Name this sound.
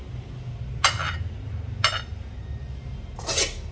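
spatula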